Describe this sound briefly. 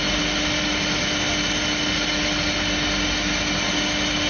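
The high-speed electric router spindles of a multi-head CNC mortising machine running and cutting mortises in wood.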